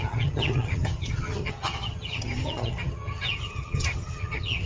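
Chickens clucking, a run of short falling calls throughout, with a few low thuds, the loudest about three and four seconds in.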